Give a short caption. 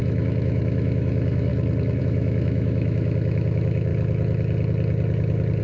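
A 2004 Pontiac Bonneville GXP's 4.6-litre Northstar V8, its mufflers cut out and replaced with straight pipe, idling loudly and steadily through the open exhaust just after a cold start.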